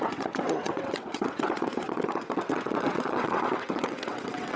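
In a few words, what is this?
paintball marker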